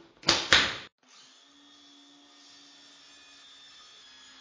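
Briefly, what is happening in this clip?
Circular saw with a framing blade cutting a strip off a foam shower pan.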